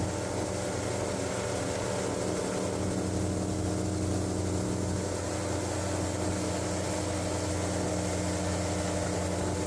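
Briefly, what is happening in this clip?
Airboat engine and its open air propeller running steadily at speed, a loud, even drone heard from on board.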